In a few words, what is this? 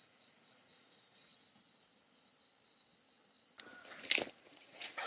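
rustling vegetation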